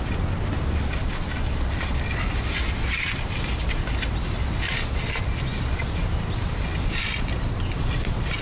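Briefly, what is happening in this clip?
Wooden poles and cord being handled as the poles are lashed together into a tripod: light rustling and knocks.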